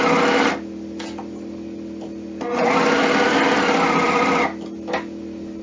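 Serger (overlock machine) stitching faintly in two short runs, about a second long near the start and about two seconds long in the middle, sewing stretch swim fabric with clear elastic.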